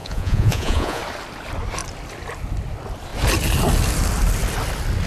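Wind buffeting the microphone, a steady low rumble that swells and eases, with faint surf behind it. There are a few sharp clicks and one louder knock about three and a half seconds in.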